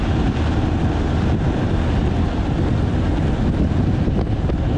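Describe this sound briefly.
A road vehicle travelling at speed: a steady engine drone over continuous road noise.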